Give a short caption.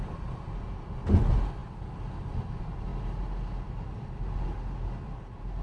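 Steady road and engine rumble heard from inside a moving car.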